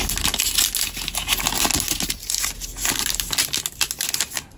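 Foil wrapper of an Upper Deck Rookie Class trading-card pack crinkling as it is torn open and the cards are slid out: a run of small crackles that stops shortly before the end.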